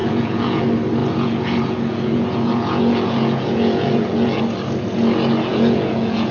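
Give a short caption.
Powerboat engines droning steadily across the water, with many overlapping engine tones.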